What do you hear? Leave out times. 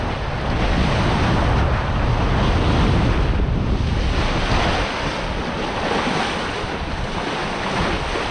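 Rush of sea water along a sailing catamaran's hulls, mixed with wind buffeting the microphone.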